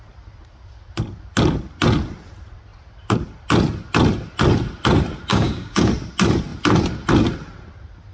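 Hammer nailing corrugated PVC roofing sheets to a wooden roof frame. Three blows come about half a second in, then a steady run of about ten blows, a little over two a second, which stops well before the end.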